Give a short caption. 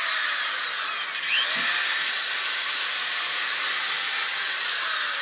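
Corded electric drill running continuously, scouring corrosion off a boat trailer's wheel hub and rim. Its whine sags in pitch and picks back up a few times as it bogs under load.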